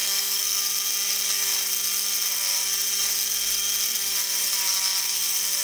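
Electric drill running steadily with a constant whine and high hiss while its bit grinds a hole into a ruby ball.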